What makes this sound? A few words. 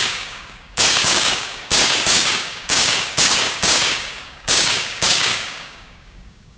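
rifle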